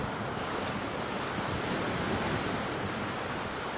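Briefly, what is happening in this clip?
Sea surf washing steadily against the rocks of a jetty.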